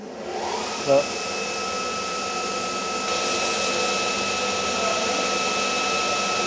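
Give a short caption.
Steady whirring hum of a small electric blower with a thin, even whine.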